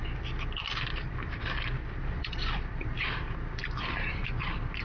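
Mister Potato sweet potato crisps, eaten with ice cream, being bitten and chewed: an irregular run of crisp crunches and crackles, the sharpest about a second in.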